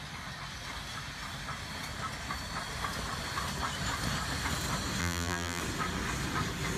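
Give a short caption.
Everett Railroad No. 11, a 2-8-0 steam locomotive, passing at close range with its passenger coaches.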